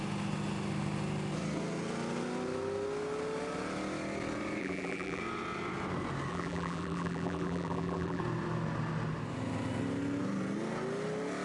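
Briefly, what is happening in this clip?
Car engines heard from inside a car in slow traffic: a steady low drone.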